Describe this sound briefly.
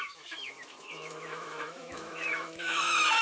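A flock of barn chickens clucking and squawking.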